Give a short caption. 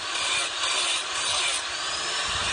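Handheld angle grinder with an abrasive disc grinding a forged steel cleaver blade, a continuous high grinding hiss over the motor's whine.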